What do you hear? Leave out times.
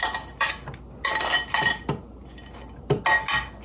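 Kitchen utensil knocking and clinking against a mixing bowl as kielbasa pieces are added to the sauce: irregular, uneven strikes, several with a short ring.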